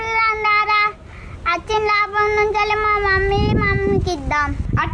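A child singing in long, drawn-out held notes: two sustained phrases with a short break about a second in, then a quicker vocal flourish near the end.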